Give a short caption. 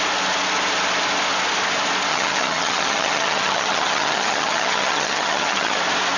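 Rice combine harvester running as it cuts and threshes standing rice: a steady, loud machine drone with a constant low hum and no change in pace.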